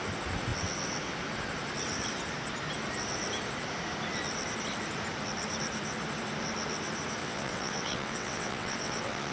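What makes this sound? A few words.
cricket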